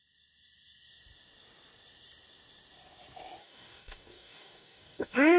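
Steady, high-pitched cricket-chorus night ambience that fades in after a moment of silence. Near the end a voice makes a short, loud sound that rises and falls in pitch.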